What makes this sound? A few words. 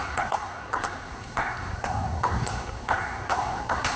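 table tennis ball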